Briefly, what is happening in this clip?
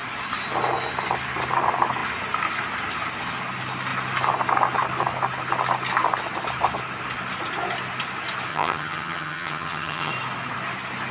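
A vehicle's engine running steadily while driving, a constant low hum, with irregular clattering over it that comes and goes.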